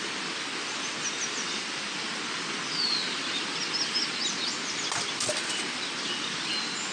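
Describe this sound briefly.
Outdoor ambience: a steady hiss with small birds chirping and trilling now and then. About six sharp knocks fall at irregular intervals.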